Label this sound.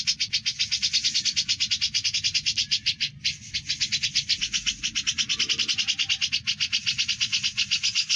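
bulbul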